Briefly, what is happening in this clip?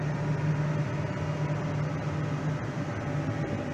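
John Deere 8210 tractor's six-cylinder diesel engine running steadily under load, heard from inside the cab while packing a corn silage pile.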